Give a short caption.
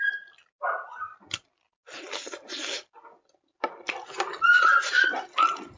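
Close-up chewing and lip-smacking of someone eating rice and pork by hand, in irregular bursts with a few short squeaky mouth sounds.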